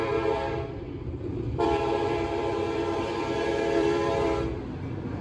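Freight diesel locomotive's multi-chime air horn sounding a chord in separate blasts: one ends just under a second in, then a long blast of about three seconds, over a steady low rumble from the train.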